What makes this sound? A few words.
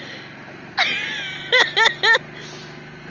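utility vehicle engine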